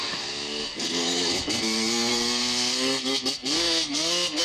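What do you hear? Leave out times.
Two-stroke motocross bike engine heard from on board the bike, its pitch repeatedly climbing under throttle and falling back.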